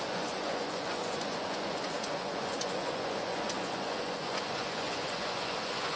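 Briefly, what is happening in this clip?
Airbus A319 airliner during its landing: a steady rushing noise with scattered light clicks and ticks.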